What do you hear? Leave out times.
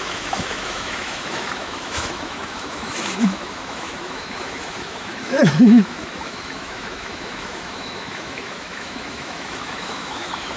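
Steady rush of a woodland stream.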